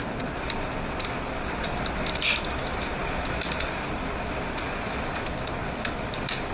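Irregular light taps and clicks of fingers on a phone touchscreen, a dozen or so spread unevenly over quiet room tone.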